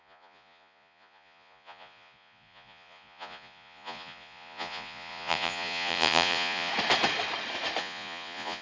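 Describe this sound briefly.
KiHa 40 diesel railcar approaching, passing close by and running away, its wheels clicking over the rail joints.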